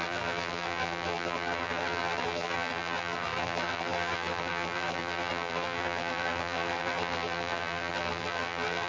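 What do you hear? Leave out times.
Absorbent cotton lap forming machine running steadily: a constant mechanical drone with a steady low hum and a thin, steady higher whine.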